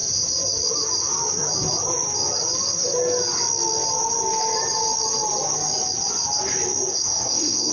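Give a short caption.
Crickets and other night insects chirping: a continuous high trill with an evenly pulsing chirp beneath it.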